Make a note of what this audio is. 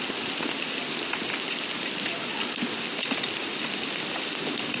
Falling Snow Recorded with a Hydrophone
Falling snow recorded with an Aquarian Audio H2a Hydrophone that was covered by snow that had already fallen and settled. Snow continued to fall and can be heard hitting the location of the hydrophone.
Recorded in the UK on the evening of 11th December, 2022.
The hydrophone was attached to a Zoom F6.
snow, falling-snow, winter, weather, cold